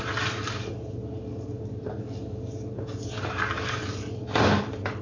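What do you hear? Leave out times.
Wooden spatula folding thick cake batter in a ceramic bowl: two soft squelching swishes.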